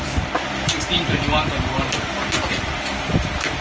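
Voices talking in the background, with several sharp clicks of trading cards in plastic sleeves being picked up and laid down on a playmat.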